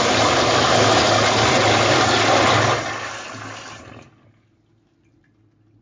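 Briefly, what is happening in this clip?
Wall-hung flushometer toilet flushing.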